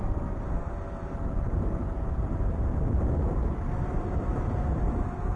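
Wind buffeting the microphone in a loud, uneven low rumble that grows stronger about one and a half seconds in, with a faint steady hum of a quadcopter drone's propellers under it.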